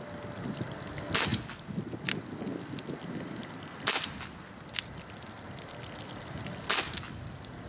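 Umarex Brodax CO2 BB pistol firing three sharp shots about three seconds apart, each of the first two followed by a fainter click, while water trickles and drips from BB holes in a plastic water jug.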